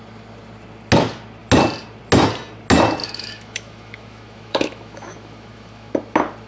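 Hammer striking a seal driver from a wheel bearing kit four times, about half a second apart, to drive in the piston and dust boot of a brake caliper. A few lighter metallic clinks follow as the driver and its disc are lifted off and set down.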